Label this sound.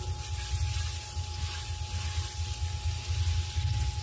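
frying pan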